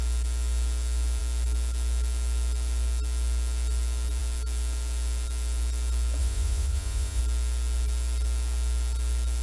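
Steady low electrical mains hum with a thin, even buzz of steady tones above it and a few faint clicks.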